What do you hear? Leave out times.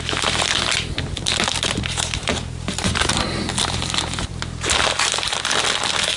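Clear plastic grow bag of mushroom substrate crinkling and rustling as hands squeeze the air out and fold its top down, in irregular crackly bursts throughout.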